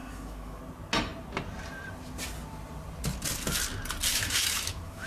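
A cast-aluminium grill pan set down on a glass-ceramic hob with a sharp clack about a second in, then a lighter knock. Near the end come a couple of seconds of scattered rustling and clinks from handling.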